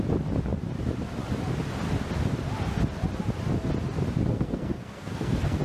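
Katekh waterfall, an 18–20 m fall, pouring into its plunge pool: a loud, steady rush of falling water, with wind buffeting the microphone.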